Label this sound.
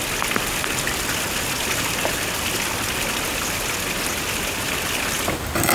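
knife chopping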